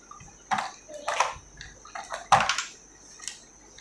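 Hard plastic parts of a take-apart toy truck being handled and knocked together, a few short clatters about a second apart.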